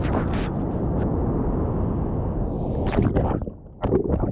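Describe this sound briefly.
Wind buffeting the microphone.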